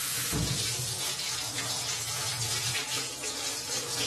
Soundscapes > Indoors
You can hear someone running a bath, that is, filling a bathtub with water. Microphones were placed in the hallway outside the bathroom to capture more ambient sound, and only one microphone was placed directly in the bathroom. This is the Single Track from the Mic that was directly in the Bathroom. However there are the other single tracks and a Mixed-Version although available.
drip, room, Bath, bathroom, liquid, water, roomtone